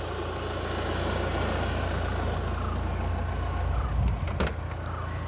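Mahindra Thar's diesel engine idling steadily, with two short clicks near the end.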